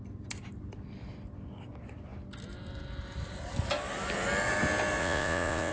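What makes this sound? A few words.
heater blower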